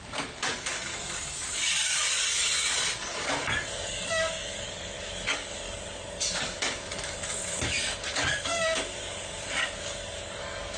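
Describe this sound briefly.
Tyre repair work: scattered sharp knocks and clanks of tools on metal, with three short bursts of hissing air.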